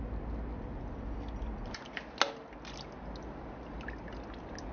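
Liquid dripping and trickling in a pot of lamb broth, with small ticks and one sharp metallic clink that rings briefly about two and a half seconds in.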